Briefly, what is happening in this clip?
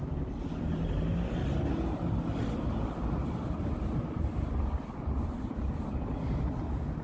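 Outdoor street ambience: a steady low rumble of wind on the microphone over a faint hum of distant traffic, with no distinct events.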